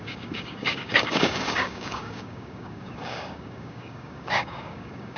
001 - Dog Running Up and Past, Panting
Field-Recording, Panting